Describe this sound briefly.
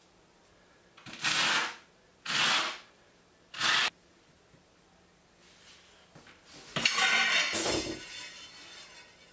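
Notched trowel spreading thinset mortar on a floor.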